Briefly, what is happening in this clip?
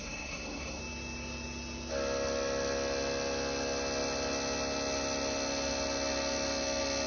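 CNC milling machine's end mill cutting a connecting rod under flood coolant, a steady spindle-and-cutting whine.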